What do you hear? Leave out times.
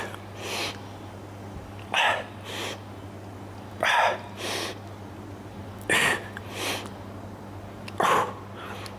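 A man breathing hard and forcefully through a set of triceps dips.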